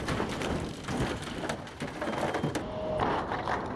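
Light airplane's airframe hitting the ground in a crash test: a dense, rapid run of cracks, crunches and rattles of metal and debris.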